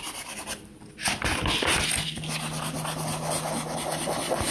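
A lump of natural clay rubbed back and forth on sketchbook paper, crumbling as it goes: a few knocks about a second in, then a steady dry scratching in quick strokes.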